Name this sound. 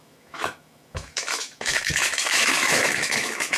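card pack wrapper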